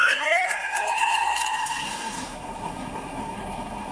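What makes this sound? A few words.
siren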